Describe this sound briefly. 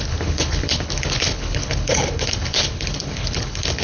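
Dry fallen leaves and grass rustling and crackling as they are scraped with a hand tool and trodden on, a steady run of irregular sharp crackles.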